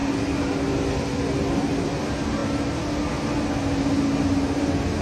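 Steady rushing noise of a large indoor waterfall, the Rain Vortex, pouring down into its pool, with a steady low hum beneath it.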